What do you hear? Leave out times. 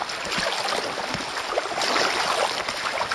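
Water splashing and rushing along a kayak as it is paddled over choppy sea.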